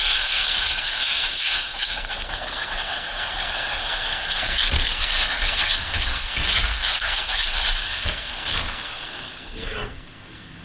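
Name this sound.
sizzling pan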